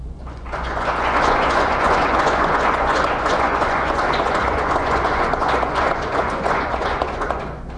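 An audience applauding, the clapping swelling about half a second in and dying away near the end before cutting off suddenly.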